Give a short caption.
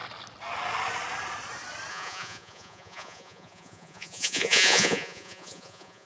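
Hand-pumped PVC suction tube drawing water and gravel from a shallow streambed.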